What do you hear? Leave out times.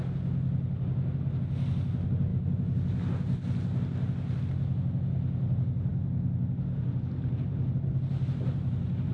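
Steady low engine drone from a boat on open water, with wind buffeting the microphone and waves splashing now and then.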